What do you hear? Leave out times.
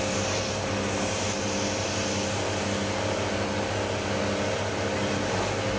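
New Holland T7060's 6.7-litre FPT six-cylinder diesel running steadily at full load, driving a PTO dynamometer. The engine holds an even pitch throughout.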